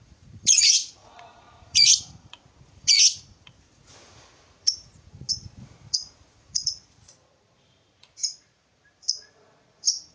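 Fischer's lovebird calling in sharp, high chirps. Four loud calls come about a second and a quarter apart, then a run of shorter, quieter chirps follows.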